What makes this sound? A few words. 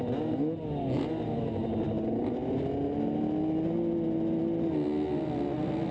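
dirt bike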